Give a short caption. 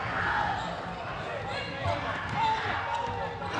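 Game sound from an indoor basketball match: a ball bouncing on the hardwood court and scattered knocks over a murmuring crowd.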